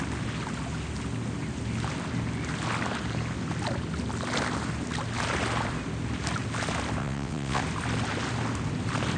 Waves and Boats in the Laguna
Waves splashing and crashing on the shore.
Boats passing by.
In the distance, the gentle rush of the laguna is heard.
Recorded on Shure MV88